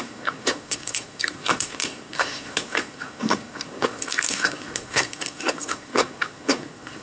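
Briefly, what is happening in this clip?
A person chewing and biting crunchy food close to the microphone.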